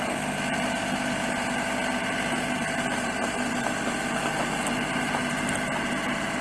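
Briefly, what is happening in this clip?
Diesel engine of an LS G3033H compact tractor running steadily while it drags a loaded shed on skids in low range, four-wheel drive. The engine note holds steady.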